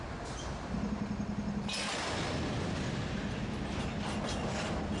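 Diesel-electric locomotive running as it moves slowly up to a hopper car, with a steady drone that sets in about a second in. A hiss starts about two seconds in and fades, with a few sharp metallic ticks near the end.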